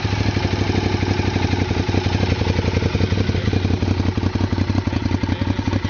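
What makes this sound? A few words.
motorcycle engine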